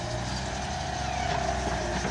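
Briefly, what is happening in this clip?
Mini excavator's diesel engine running steadily, its note swelling and easing several times as the arm and bucket work, with a few sharp knocks of bucket and falling dirt and rock.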